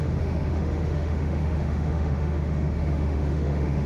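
Steady low rumble of a car being driven at speed, heard from inside the cabin: engine and road noise.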